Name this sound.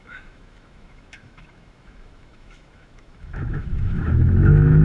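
boat engine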